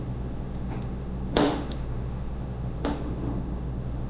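Two light clicks, about a second and a half apart, as tabbing wire and a soldering iron are handled on a glass worktable, over a steady low hum.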